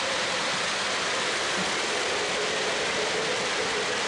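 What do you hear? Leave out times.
O-gauge three-rail model freight train rolling past, its cars' metal wheels running on the track with a steady, even rumble and clatter.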